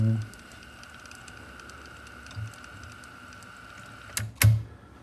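Sony TC-FX707R cassette deck winding its calibration tape on to the next test tone: a steady thin whine with faint rapid ticking. About four and a half seconds in, the whine stops with two sharp clicks from the tape transport mechanism.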